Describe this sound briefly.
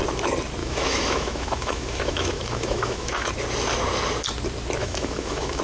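A person chewing a mouthful of fried chicken sandwich with the mouth closed: soft, wet mouth sounds with a few sharp crunchy clicks scattered through.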